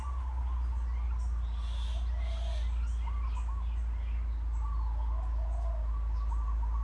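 Birds chirping and warbling in quick repeated calls, over a steady low hum that is louder than the birdsong.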